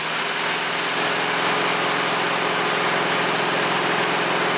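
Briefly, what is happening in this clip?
Chevy 350 small-block V8 idling with a rapid, even exhaust pulse.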